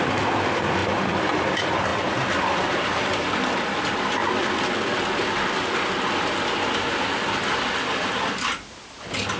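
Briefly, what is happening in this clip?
Bachmann OO gauge model goods train hauled by a Southern N class locomotive running round the layout: a steady whir from the small motor with a rattling clatter of wheels on the rails and scattered faint clicks.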